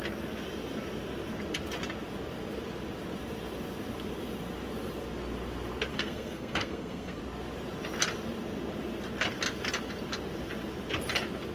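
JCB backhoe loader's diesel engine running steadily as the backhoe arm swings and digs, with several sharp clicks and knocks scattered through it.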